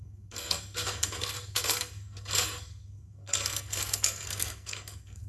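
Loose plastic Lego Technic pieces clattering and clicking against each other as a hand rummages through them, in two spells of a couple of seconds each.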